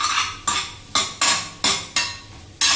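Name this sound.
spoon stirring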